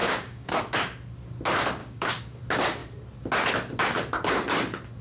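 A series of about a dozen sharp taps at uneven intervals, each with a brief ring.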